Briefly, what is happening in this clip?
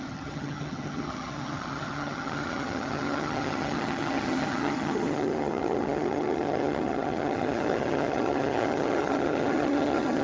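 JR Freight EF66 electric locomotive hauling a long container freight train through the station at speed.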